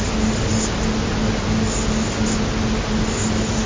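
Marker pen writing on a whiteboard: several short, faint scratchy strokes with brief pauses between them, over a low steady hum.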